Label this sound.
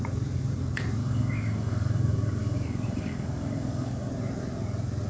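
cat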